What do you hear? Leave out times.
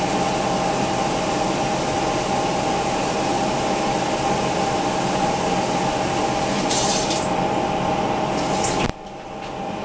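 Pots and utensils being handled in a kitchen.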